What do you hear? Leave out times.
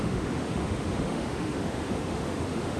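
Ocean surf breaking offshore and washing up a sandy beach.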